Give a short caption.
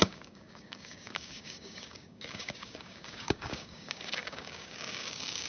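ZIP System flashing tape and its paper release liner crinkling and crackling as they are handled and peeled apart.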